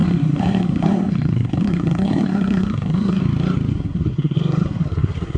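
Kawasaki KLX110 pit bike's small single-cylinder four-stroke engine running through a stock exhaust as it is ridden. The revs rise and fall about once a second, then the throttle turns choppy in the second half.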